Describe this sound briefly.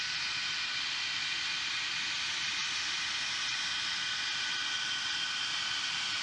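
English Electric Lightning jets taxiing, their Rolls-Royce Avon turbojets giving a loud, steady whine with several high held tones.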